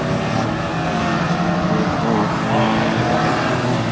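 Banger racing cars' engines running around the track, with one engine revving up about three seconds in as a car comes round the bend.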